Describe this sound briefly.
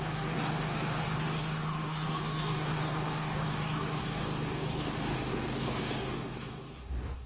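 Siddeley Puma inline six-cylinder aero engine running steadily on a test stand.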